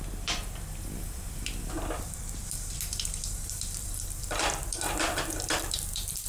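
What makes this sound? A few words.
frying seeds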